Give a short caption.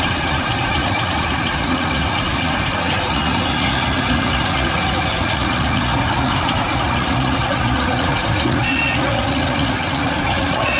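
Shacman diesel dump truck reversing with its back-up beeper sounding, over the steady running of a hydraulic excavator's diesel engine.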